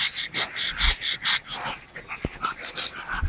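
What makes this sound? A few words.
dog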